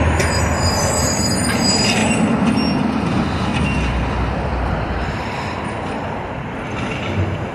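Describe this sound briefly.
Garbage truck approaching down a residential street: steady engine and road noise that slowly fades.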